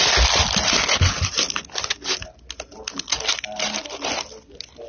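Loud crinkling and rustling right at the microphone for about two seconds, then scattered softer rustles and clicks as things are handled.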